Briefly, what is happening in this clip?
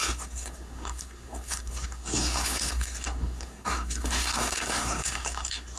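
Small plastic zip-lock hardware bags crinkling and rustling as they are handled, in several short bouts.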